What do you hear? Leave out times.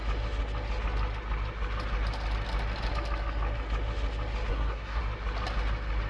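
Steady heavy truck-engine rumble, as played for a remote-control toy dump truck.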